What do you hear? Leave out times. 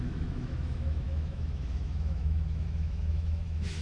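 Isuzu 4HK1 four-cylinder diesel engine idling steadily with an even low hum.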